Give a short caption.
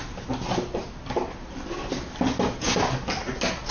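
Hockey card pack wrappers being torn open and crinkled by hand, with cards shuffled and handled: a run of irregular crackling and rustling.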